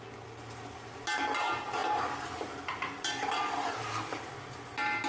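Metal slotted spatula stirring and scraping chicken pieces frying in oil in an aluminium pot, the pot ringing under the scrapes. After a quieter first second the scraping starts and comes in bursts, with another burst near the end.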